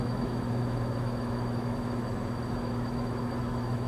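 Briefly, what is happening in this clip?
Steady drone of a Cessna 182's piston engine and propeller in level flight, with a constant low hum.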